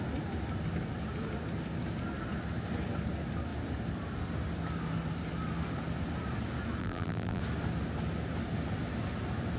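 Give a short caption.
Steady outdoor ambience dominated by a low idling vehicle engine hum.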